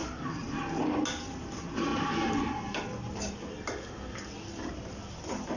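Spoon stirring a thick spiced jackfruit fry in a metal pot, scraping and knocking against the pot's sides in a few strokes, loudest about a half and one and a half seconds in.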